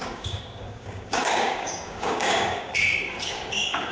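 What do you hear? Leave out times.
Squash rally.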